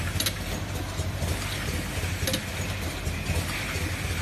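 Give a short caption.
Rotary ointment filling machine running.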